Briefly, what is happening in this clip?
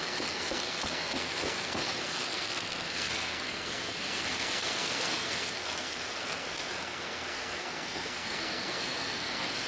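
Steady factory hiss with a machine hum, over which large plastic sacks of crisp snack pieces crinkle and crackle as they are handled and twisted shut, in two spells of sharp rustling.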